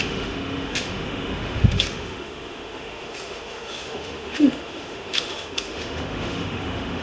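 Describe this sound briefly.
A person eating chicken noodles with wooden chopsticks: soft chewing and slurping, with scattered small clicks of the chopsticks against the plate.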